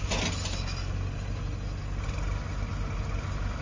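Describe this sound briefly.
New Holland 3600-2 tractor's diesel engine running steadily as it pulls a loaded trailer.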